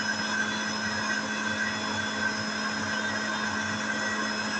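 Electric juicer-mixer's motor running steadily, its blade chopping raw red onion chunks in the jar, with a constant motor hum and whine.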